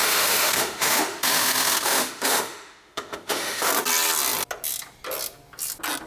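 Red cordless power tool driving the radiator and shroud bolts down tight, running in several bursts: a longer stretch over the first two and a half seconds, then shorter spurts.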